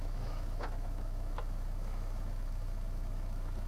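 Steady low hum of a 2017 Honda Accord LX's 2.4-litre four-cylinder engine idling, picked up at the rear of the car.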